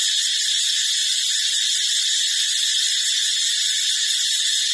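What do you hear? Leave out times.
A steady, unchanging high-pitched hiss.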